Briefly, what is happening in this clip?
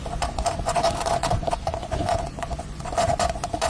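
A steady mechanical buzz holding one pitch, with dense rapid rattling over it, like a small machine running.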